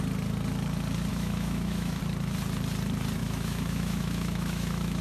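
Small wooden motorboat's engine running steadily under way, a constant low drone, with the rushing hiss of water from the wake.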